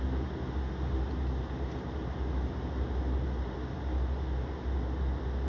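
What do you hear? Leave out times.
Airliner cabin noise heard from a window seat: the engines' steady hum and deep rumble as the plane rolls along the runway on the ground.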